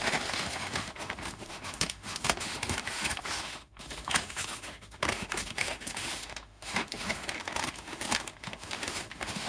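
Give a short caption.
Scissors snipping through a brown paper mailer, with the stiff paper crinkling as it is handled.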